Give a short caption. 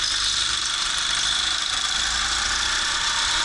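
Go-kart engine running at racing speed, heard on board the kart, with tyres squealing on the indoor track through the corners. The engine note rises and falls as the kart brakes and accelerates.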